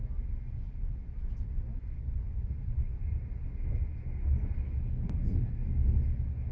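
Steady low rumble of a moving vehicle heard from inside its cabin, with a single sharp click about five seconds in.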